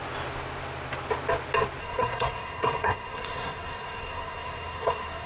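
Steel pry bar and screwdriver clinking and knocking against an aluminum timing chain cover held on by sealant and dowel pins, as it is pried at: a quick run of sharp clicks, then two more a couple of seconds later, over a steady low hum.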